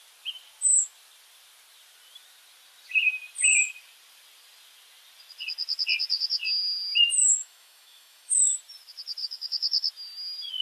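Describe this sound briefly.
Birds chirping and calling.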